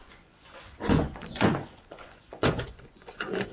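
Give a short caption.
Car door of an Opel Astra G being opened and slammed shut: a series of about five clunks and thuds.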